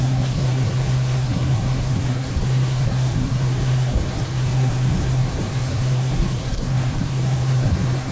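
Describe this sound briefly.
Boat underway with its 50 HP Mercury CommandThrust four-stroke outboard running at a steady speed, one unchanging engine note that holds throughout, over the rush of wind and water.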